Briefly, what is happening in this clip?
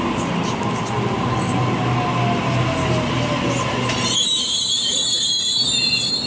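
Waratah Series 1 electric multiple unit braking into a platform: a falling whine as it slows.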